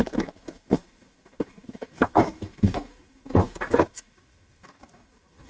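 Hands handling boxes of trading cards on a tabletop: a string of knocks, taps and cardboard rustles, the two loudest knocks about three and three and a half seconds in, after which the handling stops.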